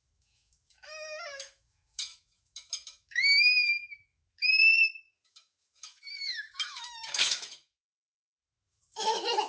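Young girl squealing and shrieking with delight in several short, very high-pitched bursts, one sliding down in pitch, with a few light knocks in between.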